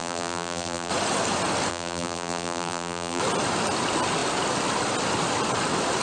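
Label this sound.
noise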